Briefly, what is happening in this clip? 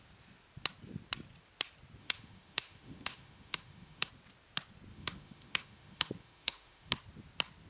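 A hand hammer striking a hollow copper earth pipe, driving it into hard, rocky ground.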